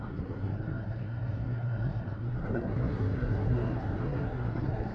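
Tōkaidō Main Line commuter train running between stations, heard from inside the passenger car: a steady rumble of wheels and running gear with a low hum, growing a little louder about two and a half seconds in.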